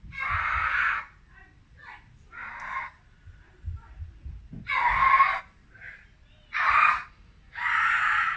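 A woman breathing heavily close to the microphone: about six loud, breathy breaths of under a second each, a second or two apart.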